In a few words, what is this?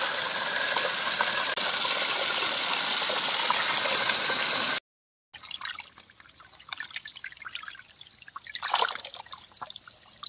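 water splashing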